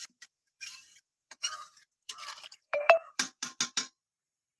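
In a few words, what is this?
frying pan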